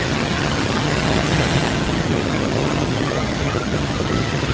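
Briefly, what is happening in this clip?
Small waves breaking and washing through the shallows at a sandy beach, a steady surf noise.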